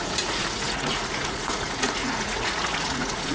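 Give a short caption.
Tomato sauce sizzling and bubbling in a cooking pot while it is stirred slowly.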